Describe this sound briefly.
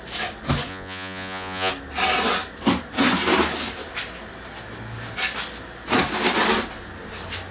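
Hand scraping and rubbing on concrete surfaces in irregular strokes, with a few sharp knocks.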